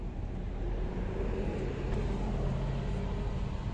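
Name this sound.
motor vehicle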